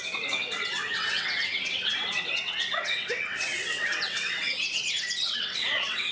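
White-rumped shama singing a rapid, varied run of loud whistles, trills and chattering notes, over a dense chorus of other songbirds singing at the same time.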